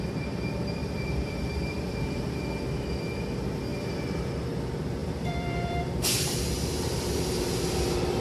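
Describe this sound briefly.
Commuter electric train heard from inside the passenger car: a steady low running rumble as it runs and comes to a stop at a station.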